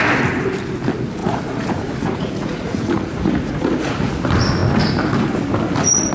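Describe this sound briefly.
Basketball game sounds echoing in a gymnasium: a ball bouncing on the hardwood floor, sneakers squeaking, and voices of players and spectators.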